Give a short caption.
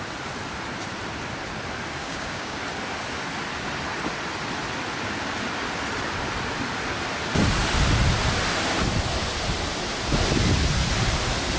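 Waterfall rushing.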